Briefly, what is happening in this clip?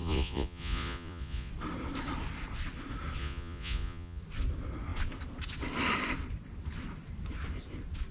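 Insects chirping steadily in a regular pulse, with scattered rustling footsteps in brush.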